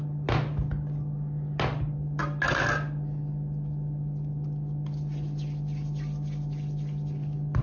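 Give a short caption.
Metal bench scraper cutting down through dough and clicking against a glass tabletop.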